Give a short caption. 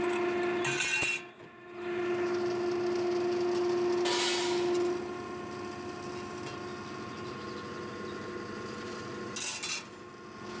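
Jurret 40-ton hydraulic ironworker with a 3 HP motor driving its hydraulic pump, running with a steady hum and whine.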